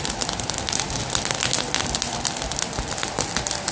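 Burning heap of dry grass and leaf litter crackling: dense, irregular snaps and pops over a faint hiss.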